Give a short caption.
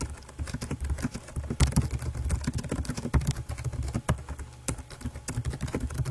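Typing on a computer keyboard.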